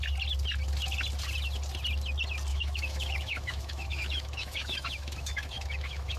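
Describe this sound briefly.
A flock of young F2 olive egger chickens calling, a steady stream of short, high, overlapping peeps and chirps.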